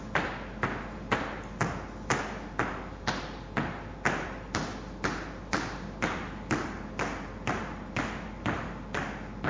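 Hard-soled shoes stepping at an even, deliberate pace on a stage floor, about two steps a second, each step echoing briefly in the large hall.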